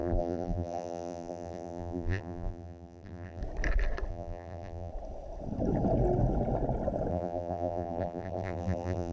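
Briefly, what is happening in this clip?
Scuba regulator breathing underwater.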